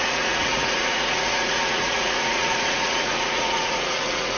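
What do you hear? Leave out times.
Excavator engine and hydraulics running steadily as a hydraulic ditch-cleaning attachment works in a water-filled ditch, with a steady machine whine.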